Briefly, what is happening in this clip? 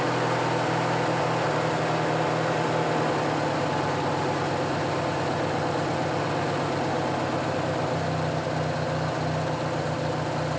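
Craftsman LT1000 lawn tractor's Briggs & Stratton opposed-twin engine running steadily on a freshly fitted four-screw Nikki carburetor after a light tune. It runs pretty well.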